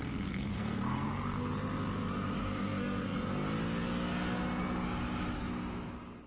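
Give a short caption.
ATV (quad bike) engines running close to the microphone as the quads pull away.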